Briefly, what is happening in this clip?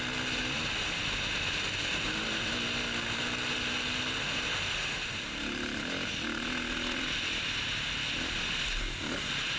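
2015 KTM 450 XC-F dirt bike's single-cylinder four-stroke engine being ridden under load, the revs rising and falling with the throttle.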